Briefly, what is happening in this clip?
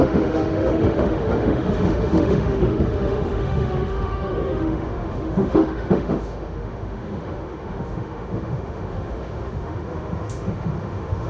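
Tokyu 5050 series electric train running, heard inside the passenger car: a steady rumble of wheels on rail, with a few sharp knocks from the rail joints.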